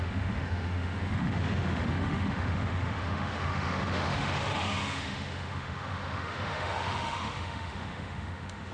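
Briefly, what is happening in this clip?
Car engine accelerating.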